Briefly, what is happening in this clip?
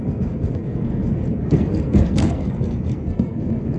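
Car road noise heard from inside the cabin: a steady low rumble of tyres on cracked concrete pavement, with frequent short knocks and rattles.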